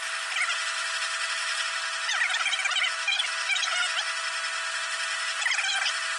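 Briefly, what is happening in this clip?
Craftsman lathe drilling with a 15/16-inch twist drill fed from the tailstock into the spinning workpiece.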